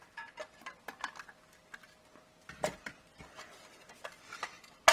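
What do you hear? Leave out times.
Sheet-metal panels and small parts of a duct booster fan housing clicking and clinking as they are handled and pulled apart.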